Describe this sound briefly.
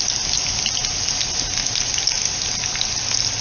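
Breaded snapper fillets sizzling in hot avocado oil with garlic in a frying pan, a steady hiss with small crackling pops as more pieces are laid in. A steady low hum runs underneath.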